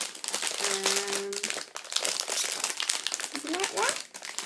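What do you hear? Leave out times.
Crinkly plastic packet of marrowbone roll dog treats crackling and rustling as it is handled and opened. A brief held hum and a couple of short rising voice sounds come in between.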